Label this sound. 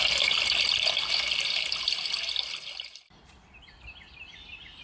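pool waterfall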